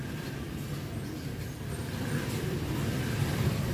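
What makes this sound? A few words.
vehicle engine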